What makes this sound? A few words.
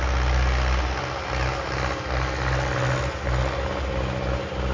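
tractor engine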